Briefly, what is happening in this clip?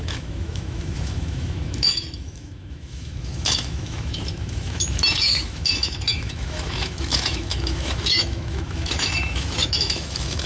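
Metal pin-type anchor bolts and their sleeves clinking against one another as they are handled.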